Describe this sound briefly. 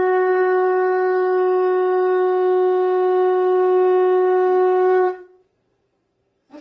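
Shofar (ram's horn) blown.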